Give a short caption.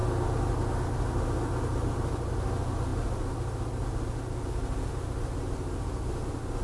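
Steady low vehicle rumble, slowly fading.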